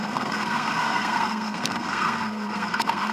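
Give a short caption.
BMW E36 M3 rally car's straight-six engine at racing speed, heard from inside the cabin over road and tyre noise.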